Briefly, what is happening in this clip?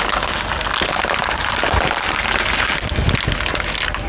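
A car tyre slowly rolling over plastic bottles and cups packed with water beads: thin plastic crackling and crunching in bursts. Between the bursts the car's engine runs low.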